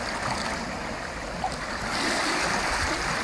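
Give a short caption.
Small Black Sea waves washing onto rocks and a pebbly shore.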